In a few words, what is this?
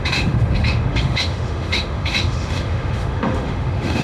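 metal clinking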